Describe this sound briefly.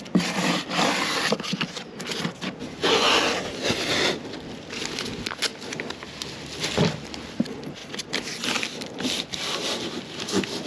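Blue painter's tape being pulled off the roll, torn and smoothed down by hand along the wooden trim of a truck camper: an irregular run of rips, rubs and taps.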